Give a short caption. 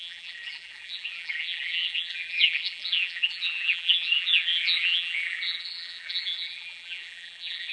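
Many small birds chirping and twittering together in a dense, continuous chatter of short high calls.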